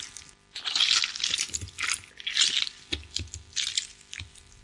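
Metal spoon scraping and clinking against an aluminium pot as it chops through soft, boiled jackfruit in coconut milk. The strokes come in a series, roughly one every half second to second.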